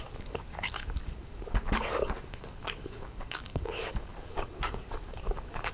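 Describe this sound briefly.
A person eating by hand: chewing and biting with many sharp, irregular crunches and mouth clicks.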